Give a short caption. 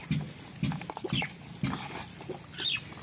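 Close, crackly rustling and clicking from fingers mixing rice on a steel plate, with a few short, high, falling chirps.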